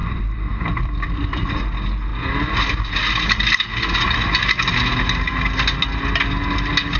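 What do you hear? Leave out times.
Mitsubishi Colt rally car heard from inside the cabin under hard driving: the engine revs up again and again, dropping back at each gear change, over loud road and tyre noise.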